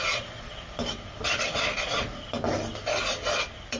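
Metal spatula stirring and scraping roselle leaves frying in oil in a steel kadai, with a light sizzle. The spatula knocks sharply against the pan three times between strokes. The leaves are being fried until they soften.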